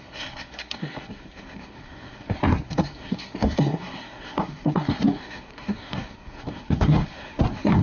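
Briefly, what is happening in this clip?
Irregular clicks, knocks and light clinks of hand assembly: pine lamp parts knocking together, with metal washers and nuts handled on a wooden workbench as the pieces are bolted together.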